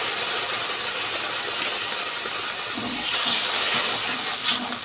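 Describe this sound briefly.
Water poured from a plastic bottle into hot mustard oil in an aluminium kadai, setting off a loud sizzle that slowly dies down.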